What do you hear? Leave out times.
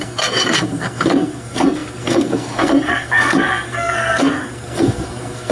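Kitchen knife chopping garlic on a chopping board.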